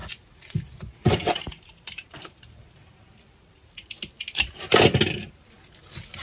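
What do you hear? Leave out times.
Utility knife blade slicing and scraping through the thick rubber insulation of a 4/0 battery cable: a few short, separate cuts with small clicks between.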